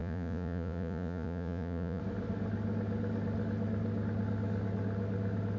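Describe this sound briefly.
Bunker tanker's diesel engine running steadily underway: a loud, even low drone with a strong hum.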